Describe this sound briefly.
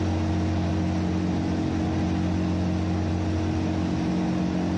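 Ride-on mower engine running under way.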